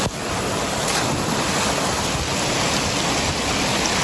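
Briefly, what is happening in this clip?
Fast-flowing mountain river rushing over rocks and small rapids: a loud, steady wash of white-water noise.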